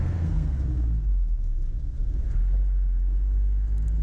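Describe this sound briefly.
Truck's diesel engine running, heard from inside the cab.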